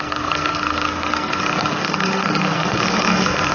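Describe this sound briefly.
A 00-gauge model diesel shunter running along the track, its motor and wheel noise growing louder as it passes close and easing off as it runs away, with a few sharp clicks from the wheels over rail joints or points.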